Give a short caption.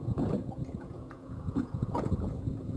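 Wind on the microphone and water slapping a small boat.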